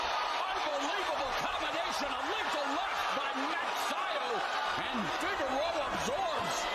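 Boxing gloves landing punches in several sharp smacks, over the steady noise of an arena crowd with voices calling out.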